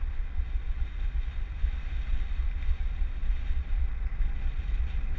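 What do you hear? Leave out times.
Wind buffeting the microphone of a moving camera.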